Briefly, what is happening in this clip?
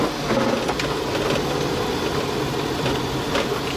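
Kei camping car's engine and road noise heard from inside the cab while driving slowly, a steady hum with a few light knocks and rattles.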